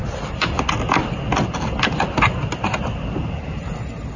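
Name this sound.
USB plug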